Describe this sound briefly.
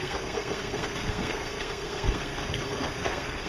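Water rushing and splashing in the wake of a small electric boat under way: a steady, unbroken rushing noise.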